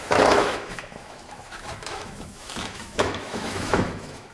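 Large cardboard shipping box being handled, its flaps and packing pushed and pulled in scraping, rustling bursts: a loud one just after the start and two shorter ones about three and four seconds in.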